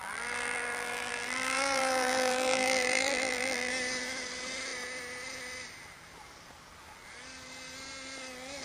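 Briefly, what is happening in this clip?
Small nitro engine of an HPI MT2 radio-controlled stadium truck running and revving as it drives over rough ground. Its pitch rises and falls with the throttle, and it grows louder and fades again several times.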